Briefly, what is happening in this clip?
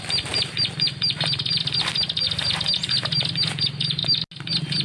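Ciblek (prinia) lure call used for bird trapping.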